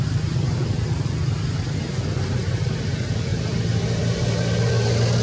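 A steady low mechanical hum that holds its pitch, rising slightly in level near the end.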